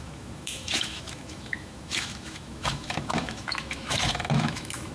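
Clear slime with pom-poms mixed in being squeezed and pressed by hand, giving a run of irregular wet clicks and pops, a loud cluster about four seconds in.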